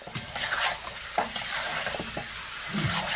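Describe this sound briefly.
A spatula stirs chunks of masala-coated chicken in a nonstick pan over oil, with a sizzle underneath and irregular scrapes and knocks of the spatula against the pan.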